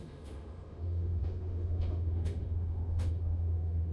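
Road rumble of a bass boat riding on its trailer behind a pickup truck: a steady low drone that gets louder about a second in, with several sharp knocks and clicks from the rig over bumps.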